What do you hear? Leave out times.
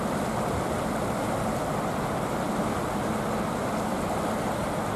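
Steady rushing of the fast-flowing Ahr river running over its stony bed, with a faint low hum that comes and goes underneath.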